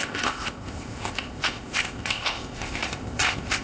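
A deck of oracle cards shuffled by hand: a quick, irregular run of crisp card snaps and clicks, about four or five a second.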